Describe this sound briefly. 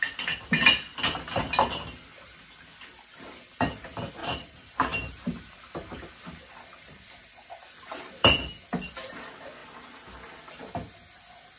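Dishes being washed by hand at a stainless-steel sink: a ceramic bowl and other dishes and cutlery clinking and knocking against each other and the sink.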